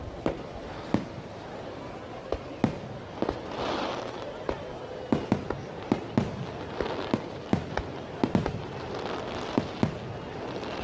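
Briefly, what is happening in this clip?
Starmine fireworks display: aerial shells bursting in rapid, irregular succession, sharp bangs often coming in quick pairs and clusters.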